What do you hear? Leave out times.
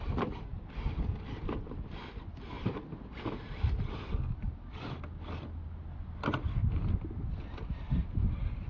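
Redcat Gen 8 RC rock crawler working over rocks: irregular clicks, scrapes and clatter of its drivetrain and tyres against stone, with a low rumble underneath.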